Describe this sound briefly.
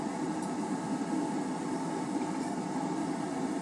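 A forge running with a steady, even roar as the wrought iron bar is brought back up to working heat.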